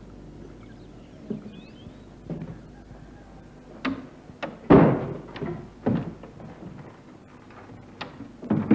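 Knocks and thuds of a wooden door being handled: a string of separate hits, the loudest about five seconds in, and another cluster near the end as the door is worked.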